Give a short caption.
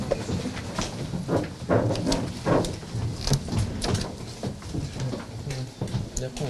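Courtroom room sound as the judges rise and leave: indistinct murmuring voices and shuffling movement, with scattered knocks and clatters over a steady low hum.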